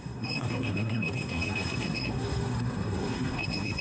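Metal detecting pinpointer probe beeping rapidly, about eight short high beeps a second, as it is worked in the dig hole over a buried metal target. The beeping stops about two seconds in and starts again near the end.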